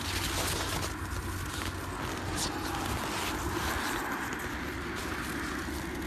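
Footsteps crunching in packed snow, with a few sharp crunches in the first half, over a steady low rumble.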